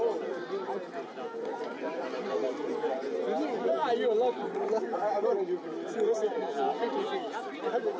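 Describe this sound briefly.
Many voices talking over one another, a steady chatter of onlookers with no single voice standing out.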